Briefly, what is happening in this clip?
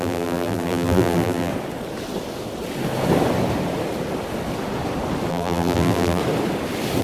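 Ocean surf: waves break and wash in.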